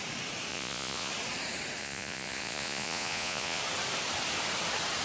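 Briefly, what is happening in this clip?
Steady rushing of a waterfall sliding down a rock face and a rocky creek's rapids.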